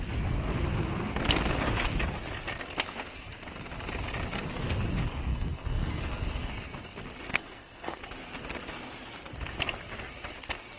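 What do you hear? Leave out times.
Downhill mountain bike riding fast down a dirt and gravel trail: steady tyre noise over dirt and stones, with the bike rattling and knocking sharply over bumps and roots.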